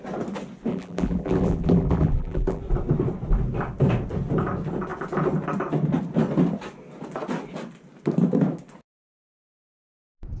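Plastic hood and body panels of a Ski-Doo Rev XM snowmobile being unclipped and lifted off by hand: a busy run of knocks, clicks and rustling clatter. Near the end the sound cuts off abruptly to a second or so of silence.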